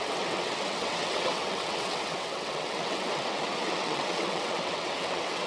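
River rapids rushing steadily, running high with spring flood water.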